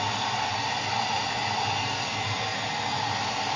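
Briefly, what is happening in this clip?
A handheld hair dryer running steadily, blowing air over a dog's coat.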